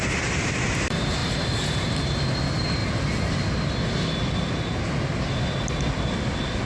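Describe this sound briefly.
Outdoor roadside background noise: a steady low rumble.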